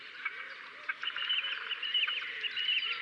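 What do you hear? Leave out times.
Overlapping animal calls.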